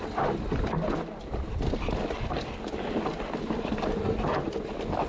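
Mountain bike riding over a rough dirt trail: an uneven clatter of knocks and rattles from the bike over rocks and roots, over the rumble of the tyres.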